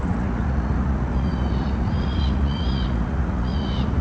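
Several short bird calls, each a brief chirp, start about one and a half seconds in over a steady low background rumble.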